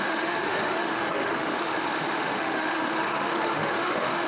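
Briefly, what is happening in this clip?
Steady heavy mechanical rumble with a high metallic squeal held over it, broken by a few sharp clanks.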